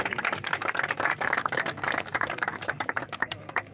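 A crowd clapping in applause, a fast irregular patter of hand claps that dies away toward the end.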